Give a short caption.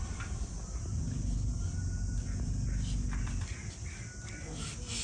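Bush ambience.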